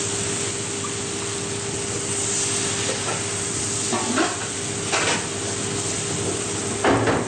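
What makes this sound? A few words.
griddle sizzle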